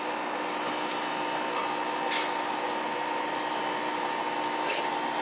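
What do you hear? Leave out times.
Small electric bubble-blower machine running, its fan motor giving a steady hum, with a few faint clicks over it.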